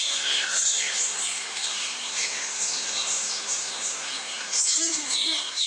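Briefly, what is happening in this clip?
Aviary ambience.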